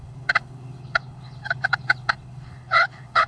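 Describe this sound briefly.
Wild turkeys, young jakes, calling at close range.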